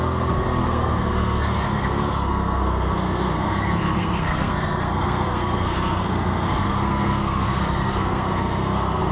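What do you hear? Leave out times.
Go-kart driven hard around a smooth indoor track, heard from onboard: its motor note rises and falls with speed through the corners, with tyres squealing and skidding on the polished floor.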